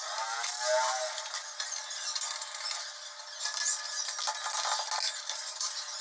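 Screwdriver driving the large screws that hold a power supply unit to a steel PC case: a run of light metallic clicks, ticks and scrapes.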